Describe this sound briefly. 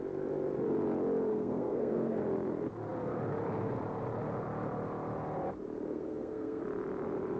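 Engines of 500 cc Formula 3 racing cars at speed, the note rising and falling as they accelerate and lift through the corners.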